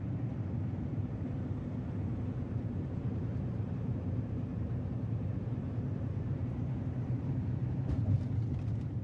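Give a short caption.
A semi-truck cruising at freeway speed, heard from inside the cab: a steady low engine hum over road noise, with a few brief clicks along the way.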